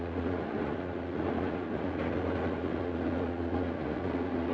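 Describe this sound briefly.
Caterpillar 318C excavator's diesel engine and hydraulics running steadily under work, heard from inside the cab, with a few short knocks from the working equipment.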